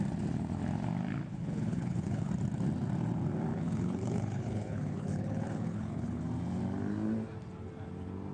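Motorcycle engines running close by, one revving up with a rising pitch about three-quarters of the way through, after which the sound drops off suddenly and runs on more quietly.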